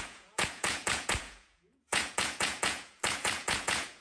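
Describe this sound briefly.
Rapid semi-automatic fire from a .22 rimfire mini rifle.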